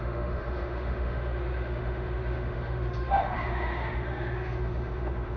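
A rooster crowing once, about three seconds in: a single call of about a second and a half over a steady low background hum.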